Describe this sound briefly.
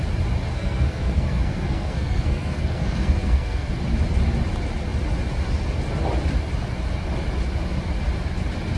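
GO Transit commuter train rolling along the track.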